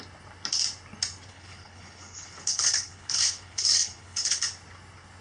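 Small ratcheting torque wrench clicking in short bursts, about seven in all, as it works the steering-stem and top-clamp bolts of an electric dirt bike's headset.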